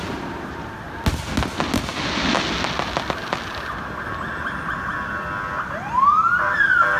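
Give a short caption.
Aerial fireworks bursting.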